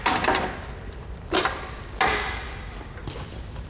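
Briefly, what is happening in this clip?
A few sharp clicks and knocks.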